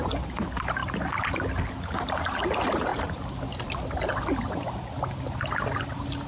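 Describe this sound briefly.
Kayak paddle strokes.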